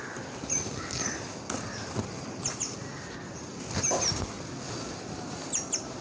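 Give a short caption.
Eggplant plants being handled: leaves and stems rustling, with a scatter of sharp snaps and crackles.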